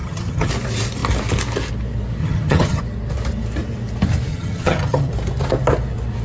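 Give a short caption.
Handling noise from a cardboard box being carried while walking on a tile floor: a few sharp knocks and taps over a steady low hum.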